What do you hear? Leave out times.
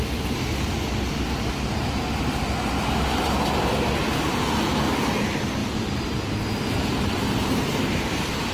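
Road traffic on a rain-soaked road.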